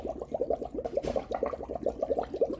Sound effects > Natural elements and explosions
Large cauldron water with small bubbles.